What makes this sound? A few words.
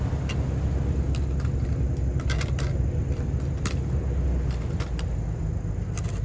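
clicks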